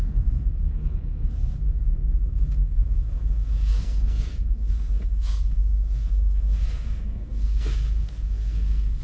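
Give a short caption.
Car interior while driving slowly: a steady low rumble of engine and road.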